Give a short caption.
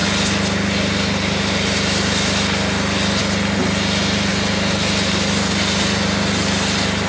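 Burning fireworks front piece.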